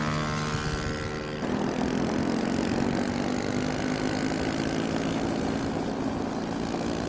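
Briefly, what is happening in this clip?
Dirt bike engine running as the bike rides off.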